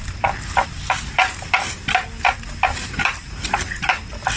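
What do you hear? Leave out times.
Water buffalo grazing close by.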